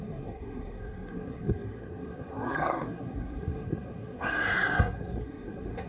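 Stray cat meowing twice while begging for food, the second meow longer and louder than the first. A single sharp knock comes shortly before the first meow.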